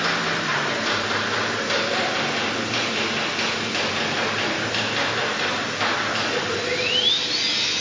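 Large gantry CNC machine running as its spindle head travels upward: a steady mechanical hiss with faint irregular ticks, and a brief rising whine near the end.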